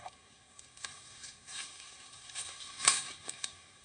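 Footsteps through dry leaf litter and brush, with scattered crackles of twigs and leaves and one sharper crack about three seconds in.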